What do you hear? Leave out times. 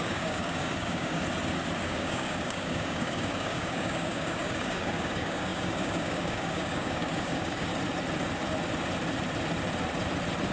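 Yanmar YH850 rice combine harvester running steadily under load, its diesel engine and cutting and threshing machinery making a loud, even drone as it harvests lodged rice.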